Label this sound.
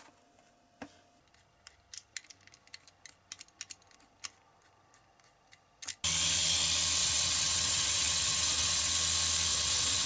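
cordless drill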